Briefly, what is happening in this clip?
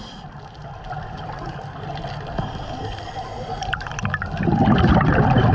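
Scuba diver breathing through a regulator underwater: a short hiss of inhalation.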